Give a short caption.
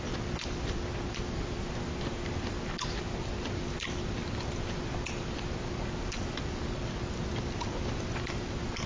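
Scattered short, sharp clicks at irregular intervals over a faint steady hum.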